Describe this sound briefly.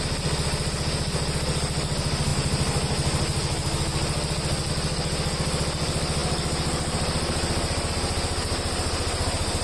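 Gravely tractor engine running steadily at idle, warming up after a cold start with the choke just taken off; its speed shifts slightly a few times.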